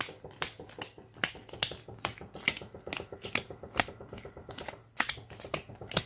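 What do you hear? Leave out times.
Insects trilling steadily in a fast, even pulse.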